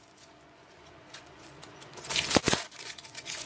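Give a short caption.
Clear plastic shrink-wrap crinkling and tearing as a small cardboard box is unwrapped and handled, with irregular rustling and sharp crackles.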